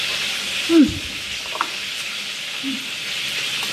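A plastic spoon scooping fried rice on a plate, with a low, falling thud about a second in and a small click soon after, over a steady hiss.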